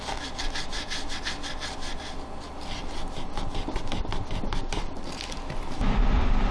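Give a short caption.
Steel wool scrubbing over a deer skull coated with cured black metal wax.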